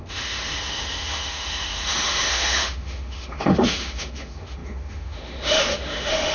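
Cordless drill driving a small screw into a wooden rack: the motor whirs steadily for about two and a half seconds, getting louder near the end of the run. A sharp knock follows, then a second, shorter run of the drill.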